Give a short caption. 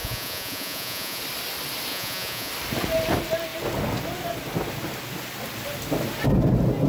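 Heavy rain pouring steadily in a thunderstorm.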